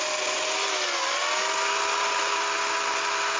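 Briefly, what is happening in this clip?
Craftsman electric chainsaw cutting into a tree stump at its roots.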